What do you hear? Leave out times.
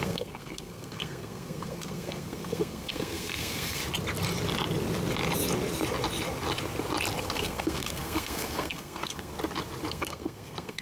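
Close-miked chewing and biting of stir-fried pork and kimchi, wet and smacking, with many short sharp clicks scattered through it.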